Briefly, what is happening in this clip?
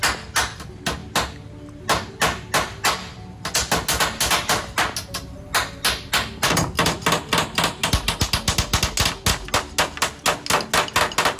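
Two hammers nailing split bamboo slats onto a wooden gate frame.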